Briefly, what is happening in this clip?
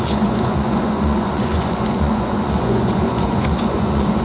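Small black glassy lumps being shifted about in a palm, giving scattered faint clicks and brief rustles over a steady low hum.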